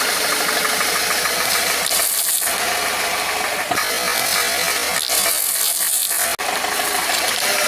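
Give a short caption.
Car engine idling steadily, with a few brief crunches as the tyre rolls over and crushes objects in its path.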